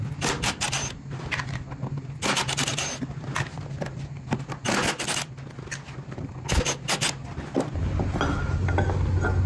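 Irregular sharp clicks and short clatters as security Torx screws are backed out of an e-bike's cover plate with a cordless driver and the plate is handled.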